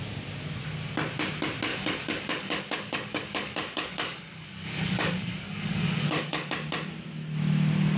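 Light, regular clicking at about six clicks a second for some three seconds, then a few scattered clicks, from a small hand tool working on an in-tank fuel pump and filter assembly. A low hum comes in near the end.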